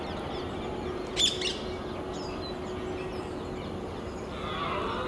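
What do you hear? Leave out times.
Outdoor parkland ambience with bird calls.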